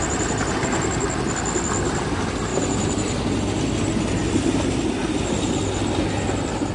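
Outdoor field ambience: a steady noise with a low hum, and an insect chirping in short, high, pulsed trills about once or twice a second. It begins to fade out near the end.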